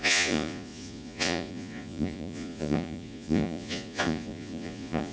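Heavy-duty flat scraper knocking and scraping against the UPVC door frame and panel as it prises out the plastic glazing packers: a string of short, sharp clicks and knocks, about one a second, the first the loudest.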